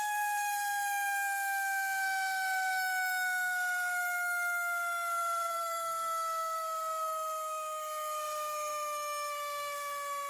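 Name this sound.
siren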